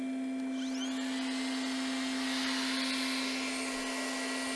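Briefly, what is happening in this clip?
Makita cordless dust extractor running with a strong, steady hum.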